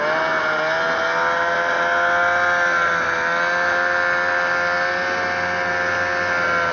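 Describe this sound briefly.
Snowmobile engine approaching from far off, its steady drone growing gradually louder.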